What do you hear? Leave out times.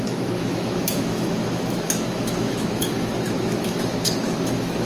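A child chewing garlic butter shrimp with her mouth close to the microphone.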